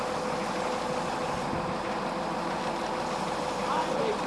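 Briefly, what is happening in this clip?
Diesel engine of a large forklift loader running steadily, a constant drone with a thin steady whine over it.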